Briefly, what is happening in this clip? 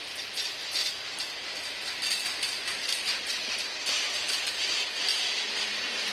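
Norfolk Southern mixed freight train's cars (refrigerated boxcars and covered hoppers) rolling past close by.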